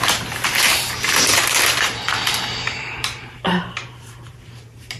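Brown paper gift bag rustling and crinkling as it is handled, dense at first and thinning out to a few scattered crackles after about three seconds. A brief voice sound a little past halfway.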